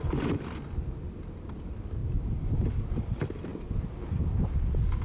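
Wind rumbling on the microphone while a bicycle is ridden along a paved street, with bike rattles and a few sharp clicks.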